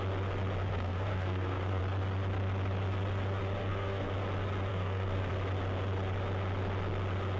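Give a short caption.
Trail motorcycle engines running as the bikes ride along in a group, loud and steady, the engine note drifting gently up and down.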